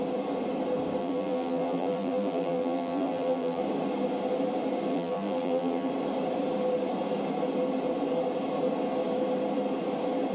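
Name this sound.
drone music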